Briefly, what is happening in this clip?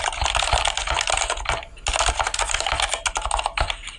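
Typing on a Durgod Venus 60% mechanical keyboard with Cherry MX Silent Red linear switches.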